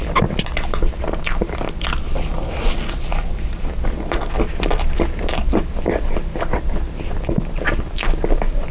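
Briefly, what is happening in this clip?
Close-miked mouth sounds of a person chewing soft cream-filled red bean bread: many small clicks and squelches from the mouth.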